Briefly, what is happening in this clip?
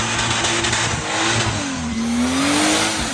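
Off-road buggy's Toyota 2JZ-GTE turbocharged straight-six driving hard past on a muddy track, its tyres churning mud.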